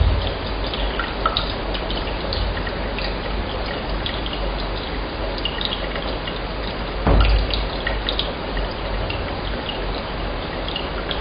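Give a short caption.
Water trickling and dripping into and around a person's ear: many small, quick drips over a low rumble.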